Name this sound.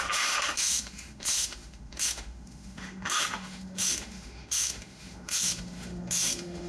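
ratchet wrench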